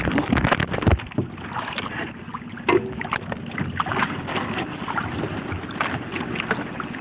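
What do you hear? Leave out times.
Fishing gill net being paid out by hand over the side of a small boat into the sea. The mesh and float line rustle and slap over the gunwale, with irregular knocks against the hull and small splashes, over a steady wash of water and wind.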